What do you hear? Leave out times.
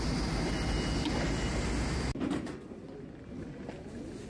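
Jet airliner's engine and airflow noise heard from inside the cabin as the aircraft moves on the ground, a steady loud rumbling roar with a thin high whine over it.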